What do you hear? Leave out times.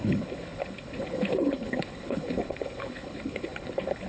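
Underwater ambience picked up through a GoPro's housing: a steady muffled wash with scattered faint clicks.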